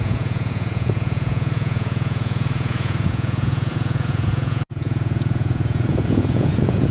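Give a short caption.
Motor scooter riding at steady speed: a steady low engine hum under wind rushing over the microphone.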